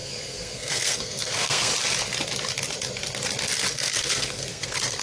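Plastic instant-noodle packets crinkling in irregular bursts as they are handled and opened.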